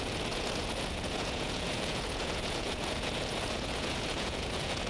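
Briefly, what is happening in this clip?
Gas turbine engine of a Sanger catamaran race boat running under way: a loud, steady rush with a thin, high, steady whine over it, mixed with wind on the microphone.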